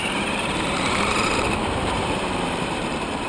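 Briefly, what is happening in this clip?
Traxxas Summit RC truck's electric motor and gears whining.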